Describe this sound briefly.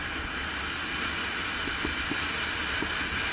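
Steady wind rushing over the microphone during a fast downhill ride.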